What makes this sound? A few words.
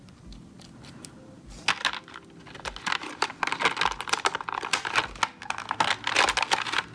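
plastic tray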